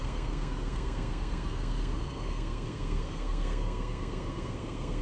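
Diesel engine of a large coach bus running as the bus pulls away at low speed, a steady low rumble.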